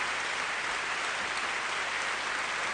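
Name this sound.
audience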